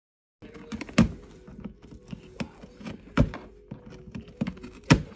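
Cardboard knocking and scratching as a cat claws and pushes at a cardboard cat house. Starting about half a second in, there are sharp knocks every second or two with lighter taps and scratches between them.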